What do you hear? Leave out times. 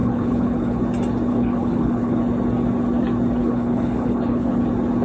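Steady low electrical hum with a constant tone and an even hiss of room noise, with a few very faint ticks.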